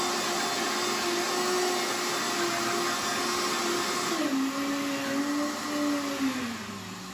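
Vitamix blender running at high speed, blending water and carrageenan, its motor giving a steady whine. A little under four and a half seconds in, the pitch drops a step; near the end it slides lower and fades as the motor slows down.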